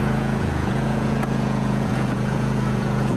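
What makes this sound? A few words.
lawn mower engine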